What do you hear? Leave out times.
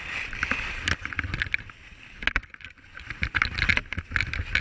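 Skis sliding and carving turns on snow.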